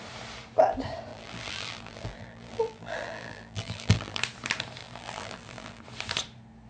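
Handling noise of a reborn baby doll and its clothes on a changing pad: fabric rustling with scattered clicks and taps, and a thump about three and a half seconds in.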